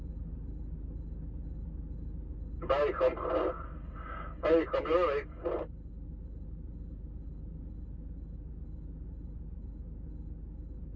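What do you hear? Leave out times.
A steady low engine rumble that holds level throughout, heard from inside a vehicle.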